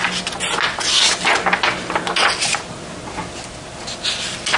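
Magazine pages being turned by hand: paper rustling and sliding, with a sharp tick about a second in and another near the end.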